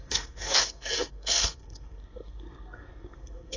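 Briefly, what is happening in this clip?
Close-miked eating sounds.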